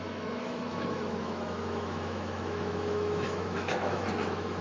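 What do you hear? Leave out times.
Old Hitachi EX200 hydraulic excavator's diesel engine running steadily under load while the bucket dumps soil into a steel dump-truck bed, with crunching and knocks of earth and stones falling into the bed.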